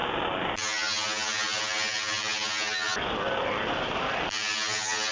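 A steady buzzing drone taking turns with stretches of rough hiss-like noise, switching every one to two seconds.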